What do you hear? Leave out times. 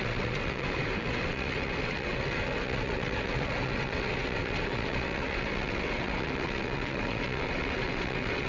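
Combine harvester running steadily while harvesting maize, heard from the cab: a constant machine drone with a faint high whine.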